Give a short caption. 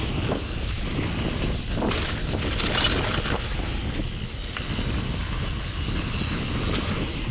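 Heavy wind noise on the camera microphone while a mountain bike rides fast down a dirt trail, with the tyres crunching over dirt and gravel and the bike clattering over bumps.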